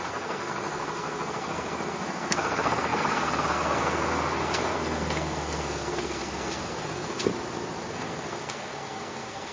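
A sailing yacht's inboard engine running at low revs, a steady hum that grows louder for a few seconds about two and a half seconds in, then settles back. A few faint clicks over it.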